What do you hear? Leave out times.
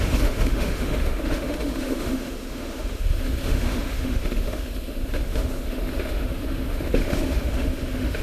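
2018 Norco Range mountain bike riding over rocky dirt and sandstone singletrack: steady tyre noise with the bike rattling and knocking over bumps, and a steady low hum underneath.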